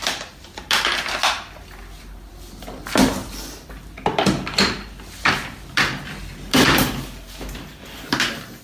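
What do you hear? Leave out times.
Hammer blows on an office chair's gas-lift cylinder and plastic five-star base, knocking out the failed cylinder.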